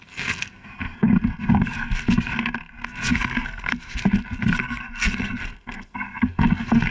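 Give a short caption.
Close rustling and crackling of tall grass stalks brushing and scraping against the camera.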